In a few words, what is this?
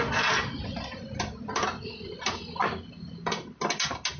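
metal parts handling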